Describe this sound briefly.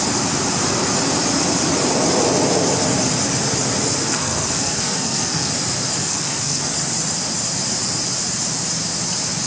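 A steady, high-pitched drone of insects.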